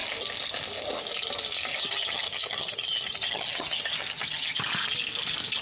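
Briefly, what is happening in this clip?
Hot oil sizzling in a kadai as fried tilapia pieces are lifted out with a flat metal spatula, with scattered light scrapes and taps of the spatula against the pan over a steady hiss.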